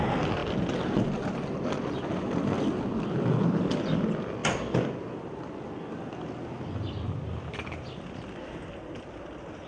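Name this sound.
skateboard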